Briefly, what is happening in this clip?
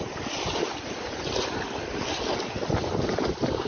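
Several horses walking through shallow water, their hooves splashing irregularly with each step.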